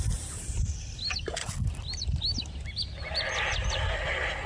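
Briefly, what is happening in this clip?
Fishing rod and reel on a spoon cast.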